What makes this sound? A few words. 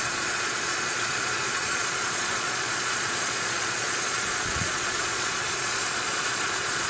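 hiss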